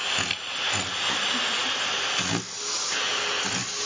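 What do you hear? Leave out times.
Vacuum cleaner running with its hose nozzle pressed into a cat's fur: a steady motor whine and rushing suction noise. The suction sound flutters and chops irregularly as fur and paws partly block the nozzle.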